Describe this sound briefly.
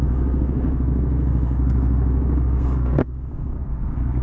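Steady low motorcycle engine rumble throughout.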